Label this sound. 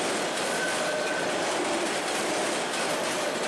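subway train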